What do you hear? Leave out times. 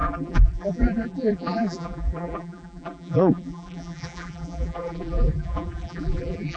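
Indistinct voices over a fluctuating low rumble on the microphone.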